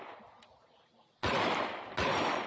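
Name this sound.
gunshots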